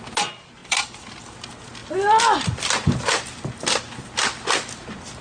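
Toy foam-dart blasters firing: a string of about seven sharp snaps spread over a few seconds. A short shout comes about two seconds in.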